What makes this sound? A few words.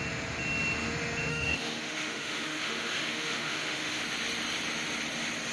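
reversing alarm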